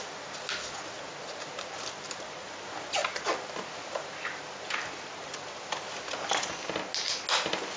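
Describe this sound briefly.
Clear plastic A6 ring binder being handled: scattered light taps and clicks of fingers on the plastic cover and rings.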